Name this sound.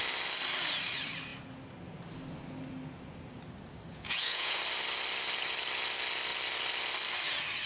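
power drill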